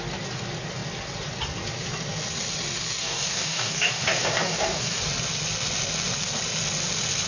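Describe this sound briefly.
A slice of breaded wagyu beef cutlet sizzling on a small hot griddle plate heated by a flame beneath.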